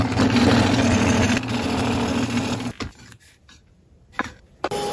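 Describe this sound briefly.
Woodworking machines cutting wood one after another, with abrupt changes between them. A drill press spins down after boring with a Forstner bit.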